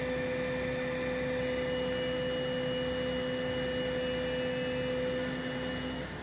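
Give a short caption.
Fire engine and its pump running steadily while a hose jet plays on the fire, heard as a steady hum under a wash of noise.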